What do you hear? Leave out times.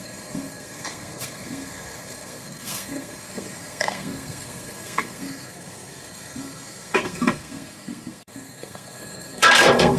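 Stainless steel pot, steamer basket and metal spoon clanking as food is handled: light scattered taps.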